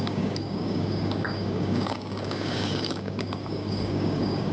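Plastic fish-shipping bags rustling and crinkling as they are handled, with scattered small clicks.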